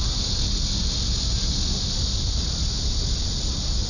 Zhoushan Rd., Da'an Dist. - Cicadas cry
Cicadas cry, Traffic Sound, Visitor, In the university entrance